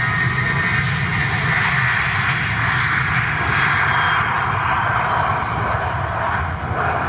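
Airbus A320 airliner's jet engines running at takeoff power as it departs: a loud, steady roar with a strong low rumble.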